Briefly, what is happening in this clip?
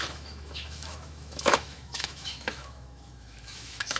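Irregular clicks, knocks and rustles from handling motorcycle wiring and test leads, over a low steady hum.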